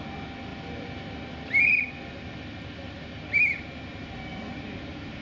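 Two short, high whistle blasts about two seconds apart, each rising and then dropping in pitch, over steady low background noise.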